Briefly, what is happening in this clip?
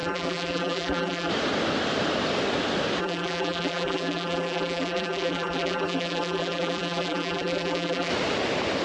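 Steady rush of water pouring through a dam spillway.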